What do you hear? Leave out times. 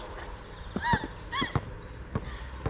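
A basketball being dribbled and bouncing repeatedly, a sharp knock with each bounce, with a few short vocal cries.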